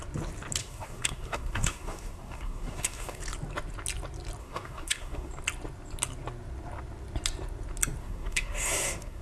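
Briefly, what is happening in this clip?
Close-up chewing of rice and egg curry eaten by hand, with a steady run of small wet mouth clicks and smacks.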